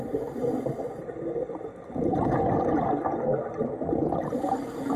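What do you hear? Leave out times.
Scuba diver breathing through a regulator underwater: a thin hiss on each inhale.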